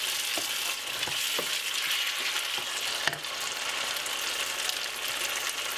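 Chopped peppers, carrot and onion sizzling steadily as they fry in a pan, stirred with a wooden spoon that knocks against the pan a few times.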